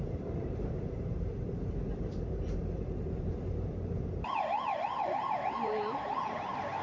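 Steady low rumble of a subway train in motion. About four and a half seconds in, it cuts to a siren warbling up and down about two or three times a second.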